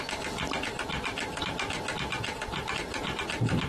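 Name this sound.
computer keyboard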